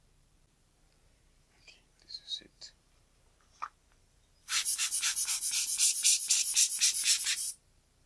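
A few faint small clicks and scrapes, then a loud, rapid rubbing or brushing noise, about six strokes a second, for about three seconds before it stops suddenly.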